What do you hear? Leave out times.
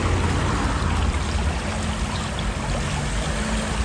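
Steady rushing of running water, with a low rumble underneath.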